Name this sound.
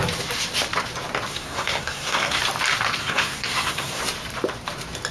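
paper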